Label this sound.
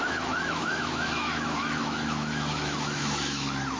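fire engine siren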